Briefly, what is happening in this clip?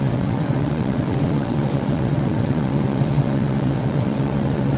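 Steady low hum of room noise in a meeting hall, with no one speaking.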